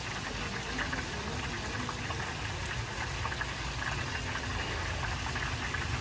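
Food deep-frying in a large wok of hot oil: a steady sizzling and bubbling with fine crackle.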